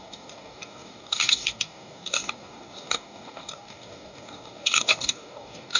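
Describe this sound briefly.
Snow leopard chewing and tearing at a carcass: irregular soft crunches and clicks.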